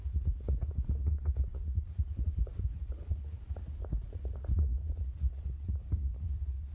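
Irregular low thumping and rubbing with many small clicks, from hands working a ball of puri dough: pressing it flat between the palms and dipping it in dry flour, close to the microphone.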